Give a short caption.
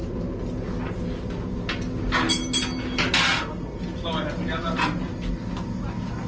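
Steady diesel-engine drone with a deep low hum, a recorded engine-room soundscape played through speakers in a preserved submarine.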